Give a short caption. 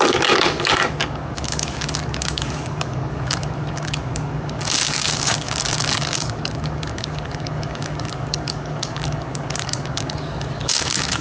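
Thin clear plastic packaging around a set of fine paintbrushes crinkling as it is handled. It comes in bursts.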